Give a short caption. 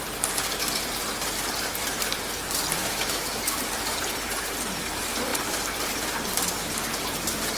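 Steady rain, with many individual drops heard as small sharp ticks over an even hiss.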